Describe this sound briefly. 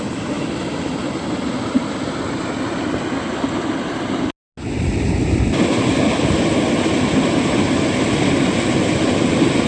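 Water gushing from an irrigation pipe outlet into a canal, a steady loud rushing.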